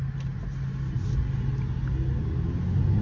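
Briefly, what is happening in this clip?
Mercedes-AMG GLE 53's turbocharged inline-six running at cruise, heard from the cabin with the windows down.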